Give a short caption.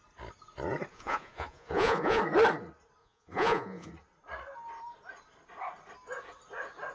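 Dogs barking: loud, sharp barks, often two or three in quick succession, with short gaps between.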